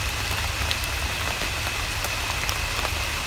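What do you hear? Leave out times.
Steady rain falling on a tarp shelter and the wet forest floor, with scattered sharper drips among the even patter.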